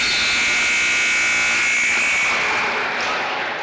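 Gym scoreboard buzzer sounding one loud, steady high-pitched tone for about three seconds, fading out near the end: the signal that time has run out on the wrestling clock.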